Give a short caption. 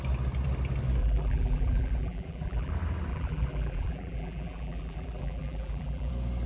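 Heavy diesel engine running.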